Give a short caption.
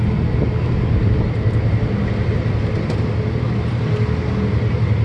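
Sightseeing tram driving steadily along a road: an even engine drone with road noise, heard from on board.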